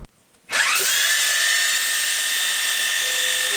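The spindle of a small CNC milling machine with a quarter-inch three-flute carbide end mill spinning up, starting a little under half a second in with a quickly rising whine that levels off into a steady high whine.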